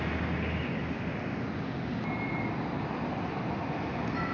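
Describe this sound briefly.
Loud, steady city traffic noise.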